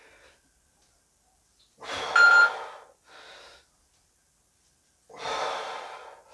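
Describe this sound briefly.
A man breathing hard through tricep push-ups.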